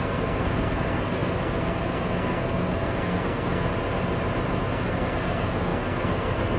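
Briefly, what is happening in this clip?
Ship's engine-room machinery running steadily: a loud, even drone with several steady hums through it. The main engine itself is stopped with its crankcase doors open, so the noise comes from other running plant such as generators and ventilation.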